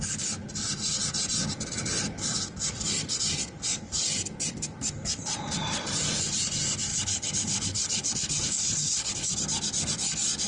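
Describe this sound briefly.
Fingers rubbing over a pastel drawing on paper, blending the colour in repeated back-and-forth strokes: a dry, scratchy rubbing hiss.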